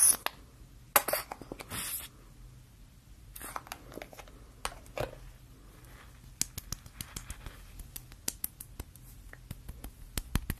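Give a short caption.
Close-miked ASMR handling of face cream.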